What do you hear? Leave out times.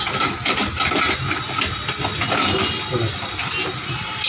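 Irregular knocks, clicks and rustling of spare parts and packaging being handled and pulled from a crowded shop shelf.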